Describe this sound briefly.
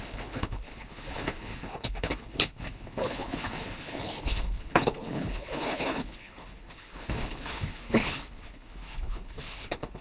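Fabric and bags rustling as bedding is stuffed into a sack and packed away, with scattered knocks on a wooden floor.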